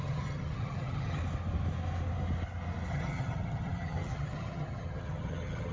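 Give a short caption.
Shantui DH17 C2 crawler bulldozer's diesel engine running steadily under load as it pushes soil, with rattling and clanking from the tracks and blade.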